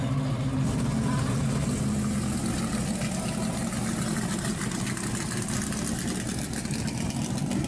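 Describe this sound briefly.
A classic car's engine idling with a steady low tone.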